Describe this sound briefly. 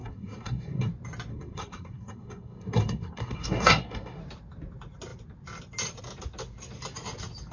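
Handling noise from a stainless pull-out kitchen faucet and its hoses being pushed down through the deck plate and seated on the sink: scattered small clicks and light metallic rattles.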